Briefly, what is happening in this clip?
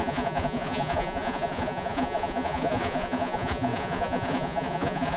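City rain ambience.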